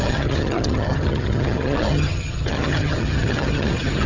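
Mountain bike riding down a dirt trail: wind buffeting the camera's microphone and tyres rolling over dirt, with the bike rattling and a few sharp clicks and knocks over bumps.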